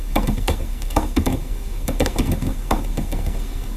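Typing on a computer keyboard: a quick, irregular run of keystroke clicks, about four a second.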